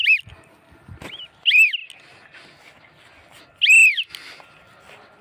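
Cockatiel giving loud, arching whistled contact calls that rise and fall in pitch: two in quick succession at the start, then one about two seconds in and another about four seconds in.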